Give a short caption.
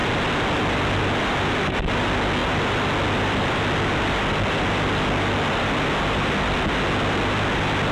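Loud, steady hiss of static from the audio channel of an analog FPV video receiver.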